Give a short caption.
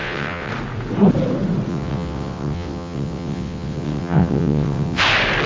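Thunderstorm.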